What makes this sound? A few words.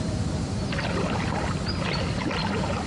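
water splashing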